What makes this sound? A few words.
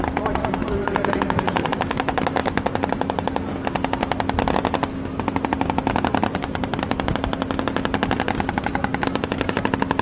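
machine gun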